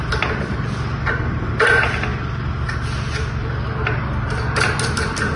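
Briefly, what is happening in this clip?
Scattered small clicks and rattles of hands fitting the print head and cable onto a mini printer's stand above a small conveyor.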